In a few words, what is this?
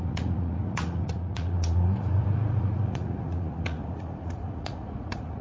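camera shutter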